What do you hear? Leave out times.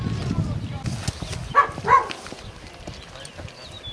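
Footsteps of several people walking on a dirt path, uneven low thumps, with indistinct voices of a group in the background.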